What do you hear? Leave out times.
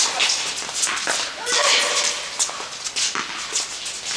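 Tennis balls struck with racquets during a doubles point: several sharp pops at uneven spacing.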